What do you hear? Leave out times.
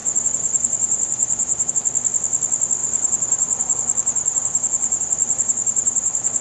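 Crickets chirping in a steady, rapidly pulsing high trill that never stops.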